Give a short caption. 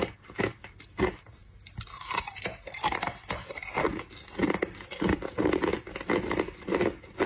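Hard clear ice being bitten and chewed.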